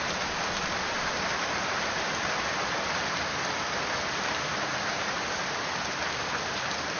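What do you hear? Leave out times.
Steady rain falling: an even, dense hiss with scattered drop ticks.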